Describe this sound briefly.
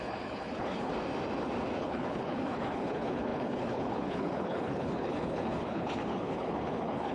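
London Underground Northern line train, heard from inside the carriage, pulling away and running through the tube tunnel.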